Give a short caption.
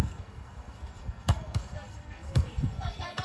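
A volleyball struck by players' hands and arms during a rally.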